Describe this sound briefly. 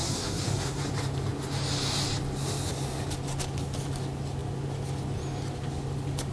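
A white rag rubbed and twisted around a small waxed screw, buffing wax into its threads: faint, soft scratchy rubbing strokes, a couple of them sharper, over a steady low hum.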